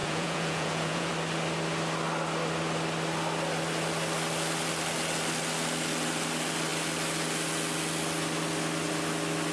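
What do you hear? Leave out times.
Accord 40FX CNC machining centre running a spinning abrasive sanding brush along the edge of a wooden panel: a steady machine hum with a few constant tones under a hiss.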